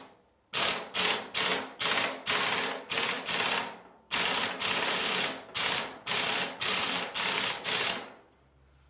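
Pneumatic impact wrench hammering on a gear puller's forcing screw through a 3/4 inch socket, triggered in short bursts about two a second, stopping about a second before the end. It is working loose a tiller tine seized on its shaft.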